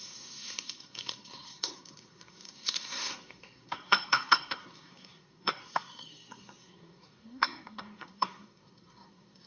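An egg knocked against the rim of a glass mixing bowl to crack it: sharp clinks with a short glassy ring, a quick run of about four near the middle and a few single taps later. Handling rustle comes before them.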